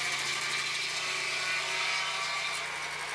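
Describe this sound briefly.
Vectron portable sawmill's engine running steadily under a constant drone.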